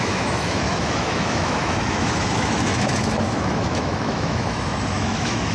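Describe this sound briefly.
Steady city road traffic, with vehicles swelling past one after another.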